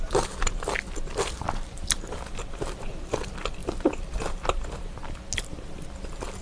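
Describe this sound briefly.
Close-miked chewing of raw trout slices mixed with shredded vegetables and red pepper sauce, with many small wet mouth clicks, and chopsticks working in a glass bowl.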